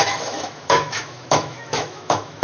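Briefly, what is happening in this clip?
A metal spatula scraping and knocking against a metal kadai as onion-tomato masala with chilli powder is stirred in oil.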